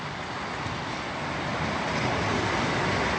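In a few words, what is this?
diesel train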